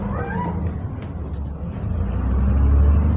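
Double-decker bus diesel engine running, heard from inside the bus; about two seconds in its low hum grows louder as the bus pulls harder, with a faint high whine joining it.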